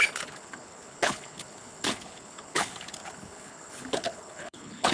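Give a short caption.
Machete chopping green bamboo poles.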